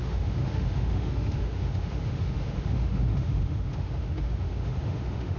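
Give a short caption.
Inside a small Hyundai car driving in a downpour: heavy rain on the roof and windscreen over a steady low road rumble.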